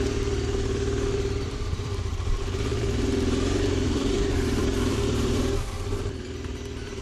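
Motorcycle engine running while riding, its pitch wavering up and down in the middle, then easing off to a quieter, steadier note about five and a half seconds in.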